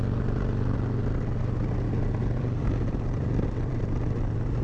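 Harley-Davidson V-twin motorcycle engine running steadily at highway cruising speed, heard from the rider's own bike, with a constant rush of wind and road noise.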